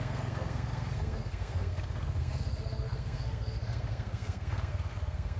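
Motorbike engine running close by: a steady low rumble of rapid, even firing pulses.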